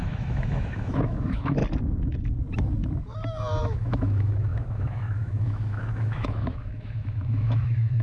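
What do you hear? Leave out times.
Wind rushing over the camera microphone of a paraglider in flight: a steady low rumble with gusty buffeting.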